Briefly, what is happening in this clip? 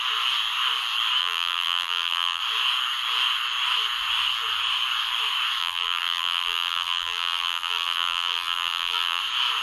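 Florida swamp frog chorus: a dense, steady trilling chorus.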